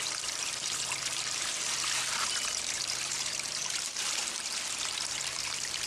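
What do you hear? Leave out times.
Water running steadily down a hose-fed homemade gold sluice box, rushing and splashing over the riffles.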